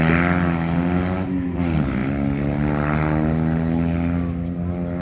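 Rally car engine at high revs, accelerating past: its pitch climbs, drops at a gear change about one and a half seconds in, then holds high as it slowly fades a little.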